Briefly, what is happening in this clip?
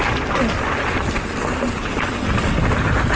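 Mountain bike riding down a rough dirt and rock trail: tyres crunching over dirt and stones and the bike rattling with many small knocks over the bumps.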